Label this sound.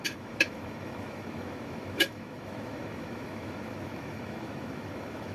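clicks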